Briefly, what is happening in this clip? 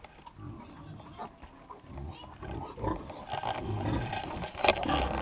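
Piglets grunting close to the microphone, with straw rustling and knocks as they nose and bump the camera.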